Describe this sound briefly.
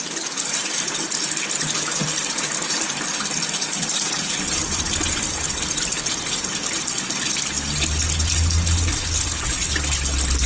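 Steady running water from hoses feeding an outdoor goldfish tank, trickling into the surface with bubbles.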